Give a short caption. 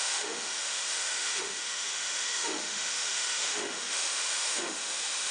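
BR Standard Class 4MT 2-6-0 steam locomotive No. 76079 working hard as it pulls a train away.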